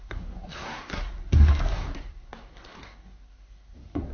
recorded in a house in Austria steps and doors cracking